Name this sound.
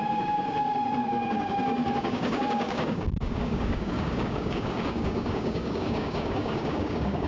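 steam locomotive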